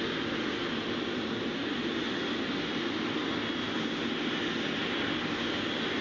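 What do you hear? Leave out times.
Jet engines of a Boeing 777 running at taxi power: a steady rush with a thin, steady high whine over it.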